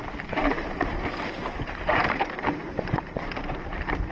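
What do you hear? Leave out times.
Mountain bike riding fast down a rocky singletrack: tyres crunching over loose stones and the bike rattling and clattering with every bump, with wind rumbling on the microphone.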